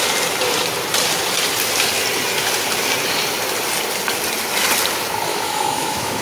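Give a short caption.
Rustling of leaves and plant stems as a young monkey moves through undergrowth, in several short bursts over a steady outdoor hiss.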